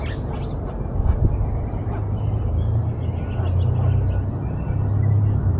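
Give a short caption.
Small birds chirping and calling on and off.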